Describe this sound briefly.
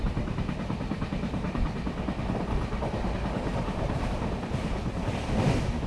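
LHB passenger coach running at speed, its wheels clattering on the rails with clusters of sharp knocks, heard from beside the coach. The knocks are the flat-wheel sound the uploader names for this run.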